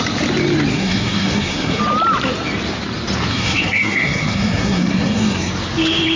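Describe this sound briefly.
Wild birds calling.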